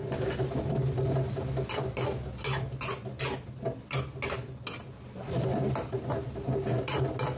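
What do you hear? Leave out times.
Metal spatula scraping and clanking against a stainless steel wok while stir-frying green vegetables, over the low hiss of the greens frying. It starts with a few single knocks.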